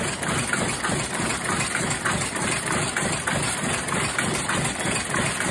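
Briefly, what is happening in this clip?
Swiss-made power looms weaving cloth, running with a fast, steady mechanical clatter.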